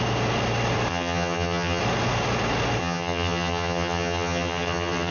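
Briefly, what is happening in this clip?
Steady engine and airflow noise heard inside a small aircraft's cabin on final approach, a constant low drone with a thin high whine held over it and no changes in power.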